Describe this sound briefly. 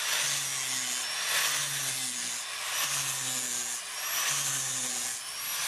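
Electric grinder with a sanding disc grinding into a fiberglass boat hull to widen and taper a hole for patching.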